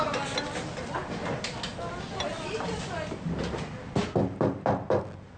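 Murmur of voices with some clinking of dishes, then about five quick, loud knocks on a door near the end.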